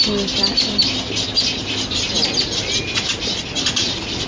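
Birds chirping: a fast, even run of high chirps trailing off in the first second, then scattered high chirps and clicks, with one short whistled note about three seconds in.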